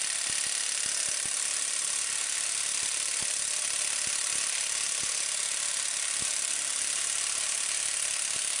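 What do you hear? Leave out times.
Brushless half-inch cordless impact wrench hammering steadily in its low mode on the crankshaft bolt, drawing the harmonic balancer onto the crank of a Hemi V8.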